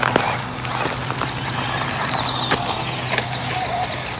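GizmoVine GV109 1/18-scale RC truck with a brushed electric motor driving on a dirt-and-gravel path, heard as a steady low hum. Two sharp clicks about a third of a second in are the loudest sounds, with a few fainter clicks after.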